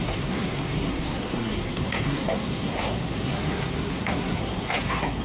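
A spatula stirring sabudana khichdi in a kadai, with scattered light scrapes and taps against the pan about once a second, over a steady low hum.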